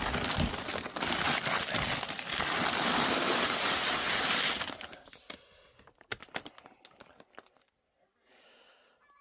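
Plastic sack crinkling and rustling as it is handled, loud for about five seconds, then dying down to a few scattered clicks and knocks.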